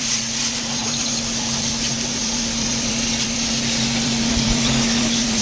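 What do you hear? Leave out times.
Walk-in cooler condensing unit running: a steady hum from the compressor under a continuous hiss, with a few light knocks of hoses and gauges being handled.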